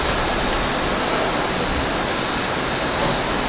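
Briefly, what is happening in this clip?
A steady, even rushing hiss outdoors.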